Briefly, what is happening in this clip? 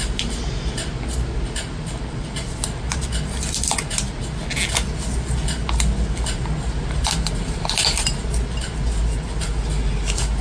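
Clear transfer tape being rubbed down onto a vinyl decal on a glass bottle and peeled away.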